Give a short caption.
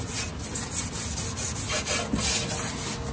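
A cloth rag rubbing and wiping over the outside of an old steel car muffler in irregular strokes, with a few light knocks.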